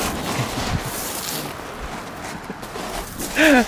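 Footsteps crunching on a shingle beach of small pebbles, an irregular run of steps.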